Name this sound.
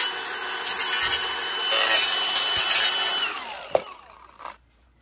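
cut-off tool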